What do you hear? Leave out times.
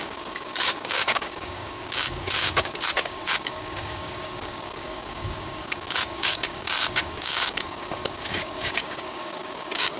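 MIG welder striking short arcs over and over.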